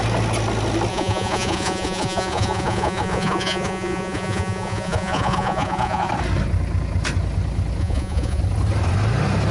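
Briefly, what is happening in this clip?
Diesel engine of heavy earthmoving machinery running steadily.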